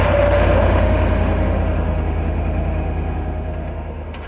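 An engine catches and idles with an even, pulsing beat, loud at first and fading away steadily over about five seconds.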